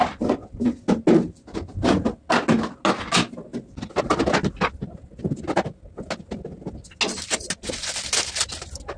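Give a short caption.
Kitchenware being handled and set down on a granite counter: scattered clicks, knocks and light clatter.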